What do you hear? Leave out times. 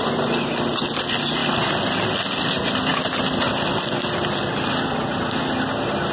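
Puppies scampering through dry fallen leaves and grass.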